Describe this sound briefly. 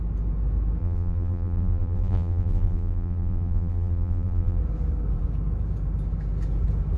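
Dennis Trident double-decker bus heard from the upper deck as it drives along, its diesel engine and driveline giving a steady low drone, with a few knocks and rattles from the body.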